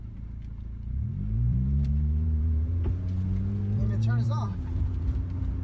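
A 1991 Honda Civic's four-cylinder engine, heard from inside the cabin, pulling away from a stop. The revs climb about a second in and hold for a few seconds, then drop back near the end as the automatic gearbox shifts up.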